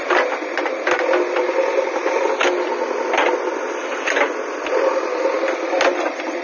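JCB backhoe loader's diesel engine running steadily under load while the backhoe bucket digs dry, stony soil. Irregular sharp knocks and scrapes, about one a second, come from the bucket and clods of earth.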